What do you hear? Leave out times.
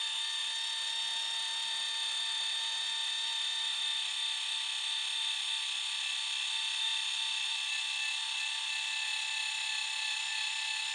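Electric motor of a 12-volt linear actuator with a 12-inch stroke, running with a steady high whine as it pushes the snow plow blade around to an angle.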